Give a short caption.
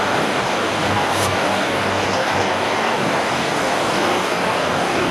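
Shallow river water rushing steadily over a stony bed.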